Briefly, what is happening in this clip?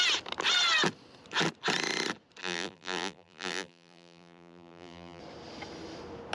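Power drill run in a series of short trigger bursts, its motor pitch rising and falling with each pull.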